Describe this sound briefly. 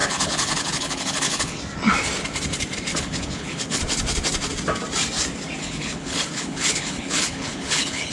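Abrasive scourer pad scrubbing sealant residue off the cast-iron rear face of a Ford 351 Cleveland engine block, wet with WD-40, in quick repeated back-and-forth strokes.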